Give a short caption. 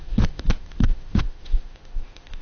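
Airsoft gun shots.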